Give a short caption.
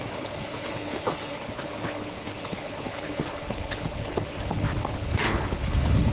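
Hoofbeats of a horse trotting loose on soft dirt, a run of faint irregular thuds.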